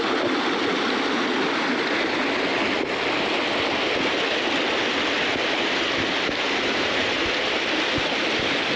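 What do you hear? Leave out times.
Creek water rushing steadily through a narrow rock channel in a cascade.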